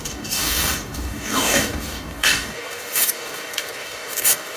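Masking tape being pulled off its roll in two ripping pulls, each falling in pitch, then torn off with a sharp snap about two and a half seconds in, followed by small crinkles and ticks as the tape is pressed onto and lifted from the carpeted cabinet covering.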